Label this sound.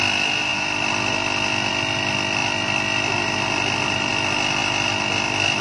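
machine hum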